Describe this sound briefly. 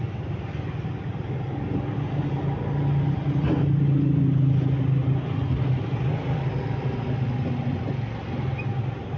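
Motorcycle and car engines running in slow, dense city traffic, heard from a motorcycle rolling among them: a steady low engine hum over road noise.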